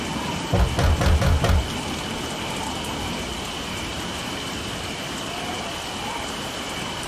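Steady rain-like hiss with a faint high tone running through it, and a burst of rapid heavy thuds about half a second in.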